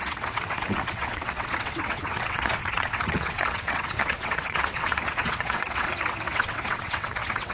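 Audience applauding: a steady patter of many hands clapping, with a few voices mixed in.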